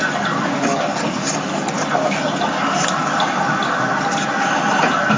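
Scissors snipping through a piece of foam, with faint, irregularly spaced snips.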